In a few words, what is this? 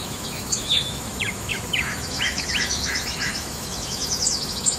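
songbird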